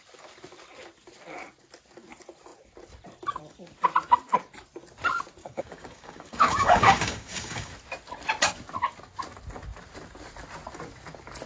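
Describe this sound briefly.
Domestic chickens clucking, with short scattered calls from the flock.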